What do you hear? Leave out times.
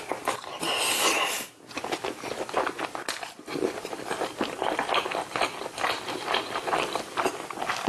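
A person chewing food close to the microphone, with wet smacking and crunching.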